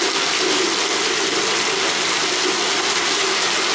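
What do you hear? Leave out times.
Steady rushing hiss of water spraying from a fire hose, like heavy rain.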